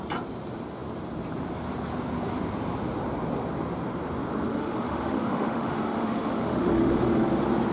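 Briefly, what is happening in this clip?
Road traffic at a railroad crossing: cars pulling away and driving over the tracks.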